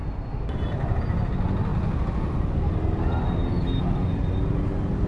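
City road traffic heard from a motorcycle: a steady low rumble of engines and road noise, with motorbikes and scooters running close by.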